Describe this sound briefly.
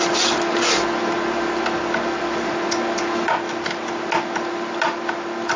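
Hand handling of a vintage portable radio.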